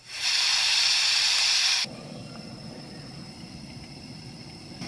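Portable canister gas camping stove: gas hisses loudly from the burner for about a second and a half, then cuts off sharply as the flame lights. The burner then burns with a steady, lower flame noise.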